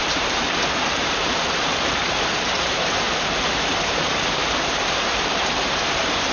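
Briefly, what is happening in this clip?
Steady rain falling on leafy trees.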